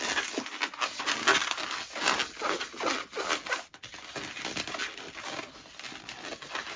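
Pink latex twisting balloon squeaking and rubbing as hands twist off two small bubbles, in irregular strokes with short squeaks.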